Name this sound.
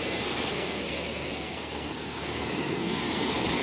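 sea waves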